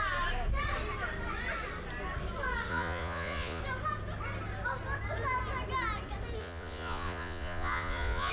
Piazza IV Novembre, Serra De Conti AN, Italia - Kids playing in the garden
You can hear some kids playing in the garden and their mothers talking aswell.
(binaural: DPA into ZOOM H6)